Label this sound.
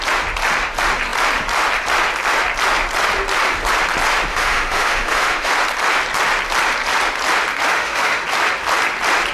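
audience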